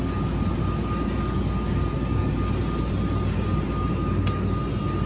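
Steady background hum of a convenience store: a low rumble of machinery with a thin steady high tone over it, and a faint click about four seconds in.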